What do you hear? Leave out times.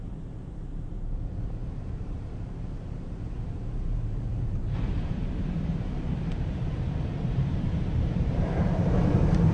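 Coleman Water Wizard 2.0 touchless car wash heard from inside the car: a steady low rumble.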